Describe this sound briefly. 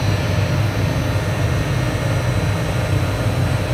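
Steady, even roar of automatic car wash equipment with a low rumble underneath, unchanging throughout.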